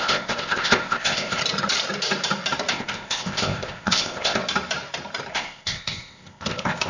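Wire balloon whisk beating a liquid marinade in a plastic mixing bowl: fast, even strokes with the wires clicking against the bowl. The whisking stops about five and a half seconds in, followed by a few last strokes.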